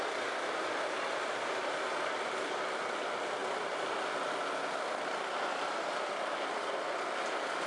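Automatic wall plastering machine running on its mast: a steady, even mechanical noise from its motors and carriage, with no change in pace.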